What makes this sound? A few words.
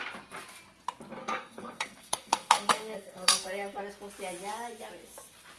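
spoon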